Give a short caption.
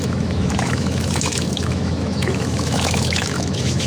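Hands squishing and sloshing wet, gritty sand-cement slurry in a plastic basin, with many small crackles and squelches over a steady low hum.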